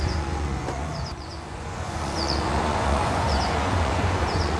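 Outdoor ambience: a steady low rumble like distant traffic, with a small bird giving high double chirps about once a second.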